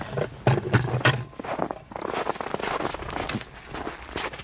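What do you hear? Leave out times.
Footsteps crunching in cold snow: a dense, irregular run of crisp crunches and knocks as someone walks.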